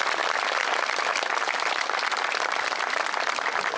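Crowd of a few dozen people applauding, a dense and steady patter of clapping hands.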